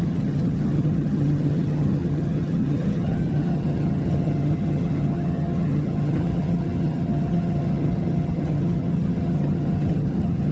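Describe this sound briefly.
Cabin noise inside a Boeing 767-300 descending on approach with its flaps extended: a steady rush of airflow and engine noise, strongest in the low end.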